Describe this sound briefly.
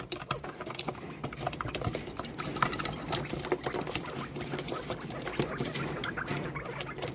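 Quail pecking at pellet feed in a plastic feeder dish: rapid, irregular tapping and clicking of beaks on the plastic and the feed.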